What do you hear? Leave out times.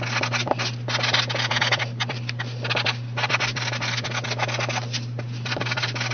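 Felt-tip Sharpie marker scratching across a pink card while a note is handwritten, in many short irregular strokes, over a steady low hum.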